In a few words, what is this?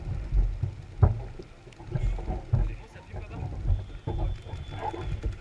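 wind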